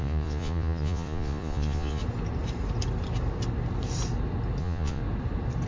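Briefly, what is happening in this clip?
Chewing and biting sounds of a person eating, with scattered small clicks and scrapes of wooden chopsticks against a foam takeout container, over a steady low hum inside a car cabin.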